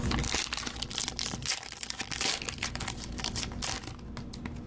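Foil Pokémon booster pack wrapper crinkling and tearing as it is opened by hand: a run of sharp crackles that thins out about four seconds in.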